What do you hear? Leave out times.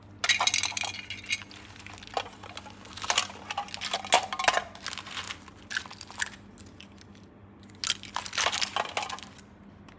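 Hard plastic toys clicking and clattering as they are handled.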